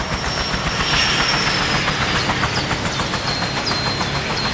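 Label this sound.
clatter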